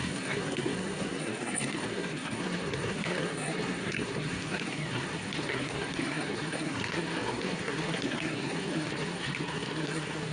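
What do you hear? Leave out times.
OO scale model freight train running past at close range: a steady rumble of the locomotive and rolling wagons.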